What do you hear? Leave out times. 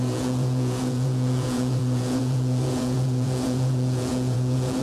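A propeller aircraft's engines and propellers running at high power, heard inside the cabin during the takeoff and climb. It is a loud, steady drone with a fast, even throb.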